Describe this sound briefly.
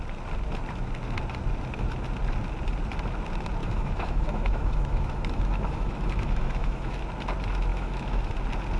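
A car driving slowly on a wet road, heard from inside the cabin: steady engine and road rumble with tyre hiss from the wet surface, and scattered faint ticks.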